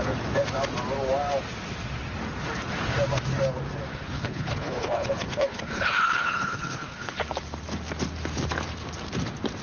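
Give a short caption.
Footsteps hurrying on pavement with clothing and gear rustling, as officers close in on foot.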